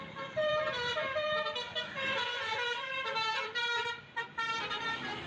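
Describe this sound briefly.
Bus telolet.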